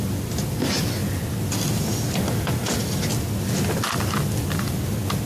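Plastic Rubik's Cube being handled and its layers turned by hand: scattered light clicks, the loudest about three and a half seconds in, over a faint steady hum.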